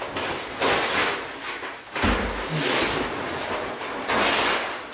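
Brown kraft paper being torn by hand into pieces: about five long rips and rustles of stiff paper in a row.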